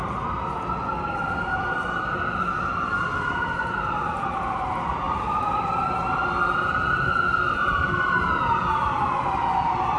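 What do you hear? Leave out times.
An emergency vehicle's siren wailing in long, slow rising-and-falling sweeps that overlap one another. It grows louder.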